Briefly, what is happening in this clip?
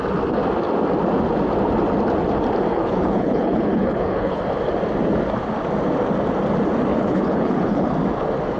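Shallow River Monnow water running over stones close to the microphone, a steady wash.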